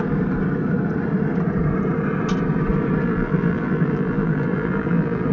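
Steady low hum of a Pit Boss pellet grill's fan running, with a few light clicks of a spatula scraping a cast iron skillet as chili is stirred.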